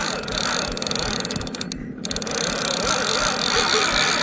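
Penn Battle II 5000 spinning reel being cranked, giving a rapid, steady clicking whir with a brief break about two seconds in.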